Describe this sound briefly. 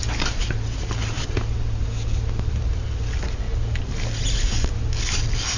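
Trading cards being slid and flipped against one another in gloved hands: quiet scattered swishes and scrapes over a steady low hum.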